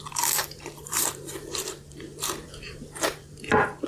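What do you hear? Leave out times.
Close-miked chewing of crispy fried curly fries.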